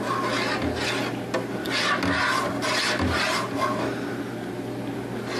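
Hand rubbing and handling noises on a pressure gauge and its brass fittings, soft scuffs with a sharp knock about two seconds in and a lighter one about a second later.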